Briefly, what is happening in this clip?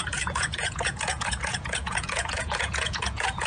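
Metal spoon beating duck eggs in a stainless steel bowl.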